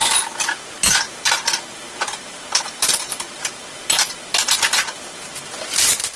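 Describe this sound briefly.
Quick, irregular clatter and knocks of dishes, utensils and cupboard doors as a kitchen is tidied, many short sharp clicks in a row.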